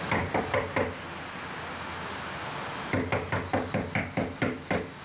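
Knuckles knocking on a door: four quick knocks, then after a pause of about two seconds a longer, insistent run of about nine knocks.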